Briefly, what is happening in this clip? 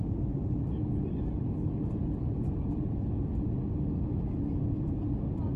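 Cabin noise of an Airbus A319-111 on final approach: the CFM56 engines running at approach thrust and the rush of air past the fuselage make a steady roar with a steady hum, heard from a window seat beside the engine.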